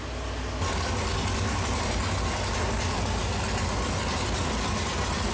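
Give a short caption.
Carbureted, naturally aspirated 454 LSX V8 making a full-throttle sweep pull on an engine dyno.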